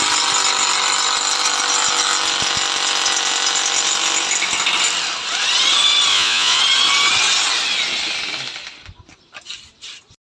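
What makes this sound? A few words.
hammer drill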